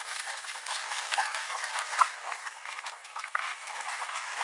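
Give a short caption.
Shallow river water running over rocks, with the splashing of a dog wading through it.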